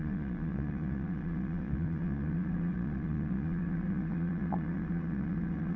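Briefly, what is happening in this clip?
Steady electric motor hum of aquarium equipment such as the tank's filter pump, an even drone with a few faint clicks and crackles.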